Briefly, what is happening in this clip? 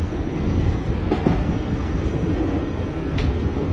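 R46 subway car running on the line: a steady low rumble, with scattered clicks as the wheels pass over rail joints.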